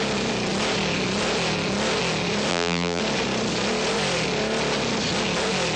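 Motorcycle engine running and being revved, its pitch rising and falling over and over, about twice a second.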